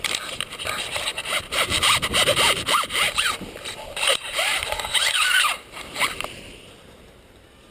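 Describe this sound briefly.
Wind rushing on the microphone cuts off as the paraglider lands.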